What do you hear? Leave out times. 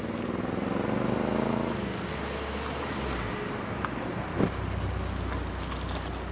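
Road traffic crossing a railway level crossing: a motorcycle and cars drive over the tracks.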